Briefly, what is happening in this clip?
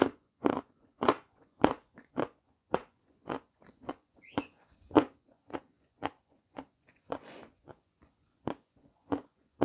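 Crunchy food being bitten and chewed close to the microphone.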